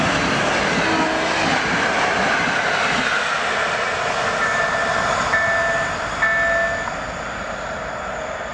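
PKP Intercity passenger train, hauled by an electric locomotive, passing at speed: a loud rush of wheels and air, with a few short high-pitched tones about midway. It fades as the train pulls away near the end.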